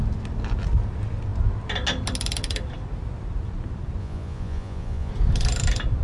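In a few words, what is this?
ratchet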